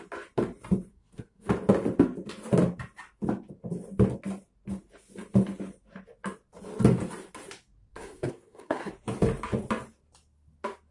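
A small cardboard box being batted and shoved across a laminate floor by a cat's paws: a busy, irregular run of taps, scrapes and knocks that thins to a few scattered ticks near the end.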